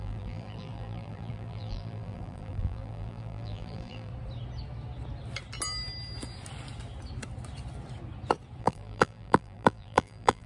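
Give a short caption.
Hatchet chopping a green cherry wood spoon blank.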